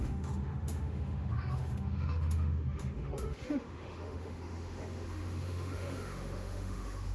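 A steady low hum, the kind a running vehicle engine makes, with faint brief snatches of voices over it.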